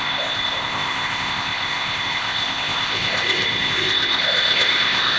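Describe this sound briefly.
Model Southern SD40 diesel locomotives pulling a coal train along the layout: a steady running noise with a thin high whine that grows louder as the train approaches and passes close by.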